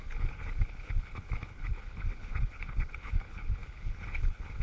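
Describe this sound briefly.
Wind buffeting the microphone of a bike-mounted action camera over the rattle and tyre rumble of a mountain bike riding a bumpy dirt trail, with a few sharp clicks and knocks from the bike.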